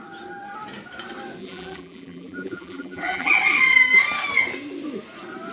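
Many caged fancy pigeons cooing continuously, mixed with the calls of other show birds; a louder, drawn-out call about two and a half seconds in lasts roughly a second and a half and is the loudest sound.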